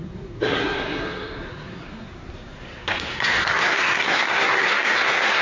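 A choir's held final chord ends and fades in the room's reverberation, then audience applause breaks out about half a second in and swells to full, steady clapping about three and a half seconds in.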